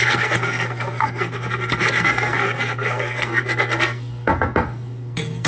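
A fork scraping round a mixing bowl, stirring active dry yeast and sugar into warm water to dissolve the lumps, continuous for about four seconds, then a few sharp knocks near the end.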